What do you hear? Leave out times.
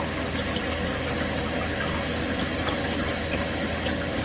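Aquarium water circulating: steady trickling and splashing with a low steady hum beneath.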